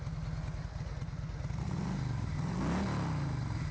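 Carbureted Harley-Davidson Twin Cam 88 V-twin idling with a slight lope through aftermarket fishtail mufflers. About halfway through the throttle is blipped once: the revs rise and drop back to idle.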